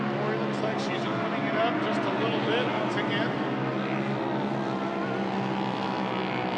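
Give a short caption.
Engines of several racing UTVs on a dirt track, revving up and down in pitch as they accelerate and back off.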